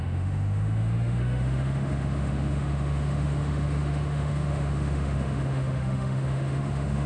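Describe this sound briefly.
Old combine harvester running in the wheat, its engine and threshing machinery going steadily.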